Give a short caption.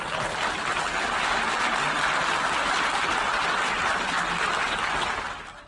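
Delegates applauding in a large assembly hall, greeting the announced result of a vote.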